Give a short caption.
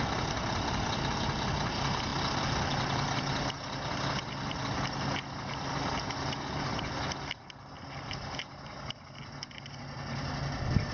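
Volvo diesel engine of a 2012 Volvo VNL semi-tractor idling steadily.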